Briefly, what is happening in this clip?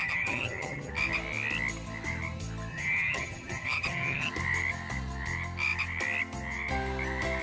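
Frogs calling.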